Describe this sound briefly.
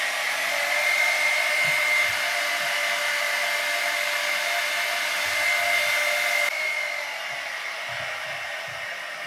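Corded portable bandsaw's motor running with a steady whine, its speed held by a screw lever pressing on the trigger.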